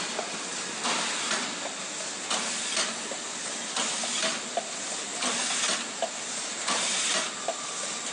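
MB-A60 paper doner kebab box forming machine running: a regular mechanical clatter of about two knocks a second as it cycles, over a steady hiss.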